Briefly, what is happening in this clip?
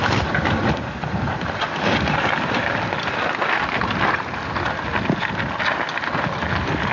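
Mountain-bike tyres crackling over a loose gravel trail as riders pass close by, mixed with low rumbling wind on the camcorder microphone.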